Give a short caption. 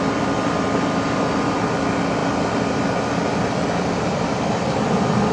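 2012 Rheem 4-ton heat pump outdoor unit running in cooling mode: compressor and condenser fan running steadily, a constant rush of fan air with a low hum and a few held tones.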